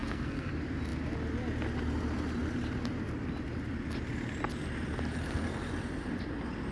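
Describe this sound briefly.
Steady road-traffic rumble from cars passing, with faint voices of people.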